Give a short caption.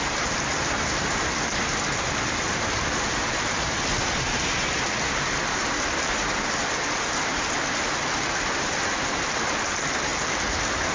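Steady rain falling: an even hiss with the fine patter of scattered drops.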